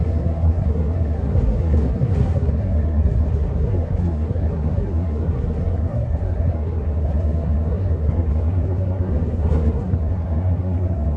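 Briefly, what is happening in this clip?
Scania N280UD double-deck bus with a Scania DC09 five-cylinder diesel, under way and heard from inside the passenger saloon.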